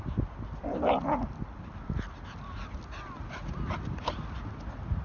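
Two Australian Labradoodles vocalising as they play-fight: a short bark about a second in, then a run of high, wavering whines and yips.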